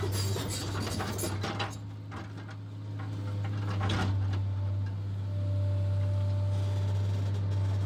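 JCB JS 235 HD tracked excavator's diesel engine running steadily with a deep hum, heard from inside the cab, with clattering in the first two seconds and again about four seconds in as the arm and bucket swing.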